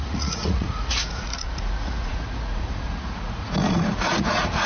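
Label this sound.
hand saw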